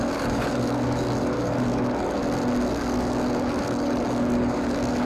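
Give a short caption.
Lawnmower running steadily, heard up close from on the mower itself, a constant motor drone with a steady hum.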